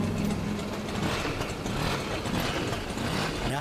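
Auto-rickshaw engine idling steadily, with voices talking over it and a louder voice near the end.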